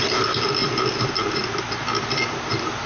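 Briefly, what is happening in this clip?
Small irregular clicks and ticks of fly-tying handwork at the vise as tinsel is tied onto the hook.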